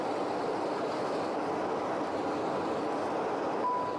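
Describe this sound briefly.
Airliner cabin noise on the runway: a steady, loud rush of engine and air noise heard from inside the cabin.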